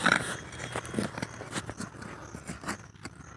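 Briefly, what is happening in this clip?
A small hand tool scraping and digging into loose soil, with irregular crunches and light knocks.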